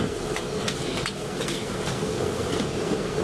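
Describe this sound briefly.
Metal spatula scraping and clanking against a steel wok as rice noodles are stir-fried, over the steady roar of a high gas burner flame.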